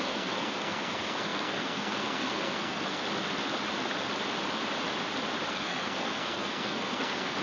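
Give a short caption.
Shallow mountain stream running over stones in small cascades: a steady, even rush of splashing water with no breaks.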